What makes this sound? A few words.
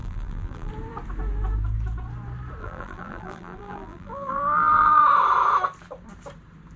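chicken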